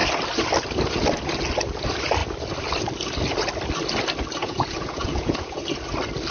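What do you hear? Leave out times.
Water splashing and trickling along a fishing kayak's hull as it moves across choppy water, with wind buffeting the microphone.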